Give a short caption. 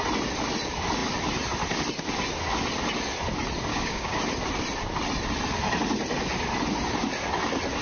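LHB passenger coaches rush past close by, with a steady rolling roar and wheels clattering over rail joints.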